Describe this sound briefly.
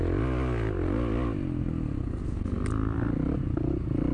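Kawasaki KLX300's single-cylinder four-stroke engine being ridden on a dirt trail, the throttle opening and closing so the engine note rises and falls over and over.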